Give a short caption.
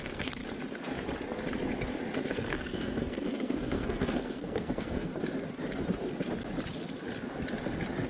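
Mountain bike being ridden along a trail: tyres rolling over the ground with frequent clatter and knocks from the bike.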